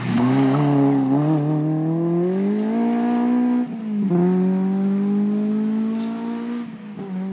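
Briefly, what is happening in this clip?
Honda Civic Type R rally car at full throttle, engine pitch climbing hard through the gears.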